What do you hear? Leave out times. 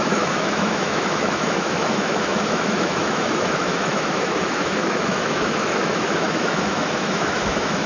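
Steady rushing of a flowing river.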